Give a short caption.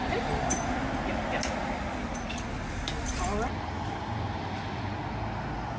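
Steady rumble of road traffic crossing the Linn Cove Viaduct.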